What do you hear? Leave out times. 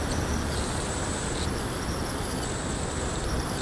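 Lanyu Raptor RC plane in flight, heard from on board: a steady, dense rush of wind and the electric motor turning the propeller, with a thin high whine that shifts pitch several times.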